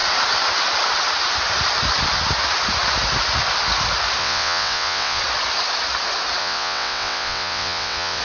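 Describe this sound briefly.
Fast mountain river rushing over rocks in white-water rapids: a steady, loud rush of water.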